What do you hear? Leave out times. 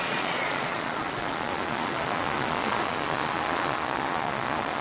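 Steady city road traffic with heavy diesel vehicles, including a large dump truck leaving a construction site.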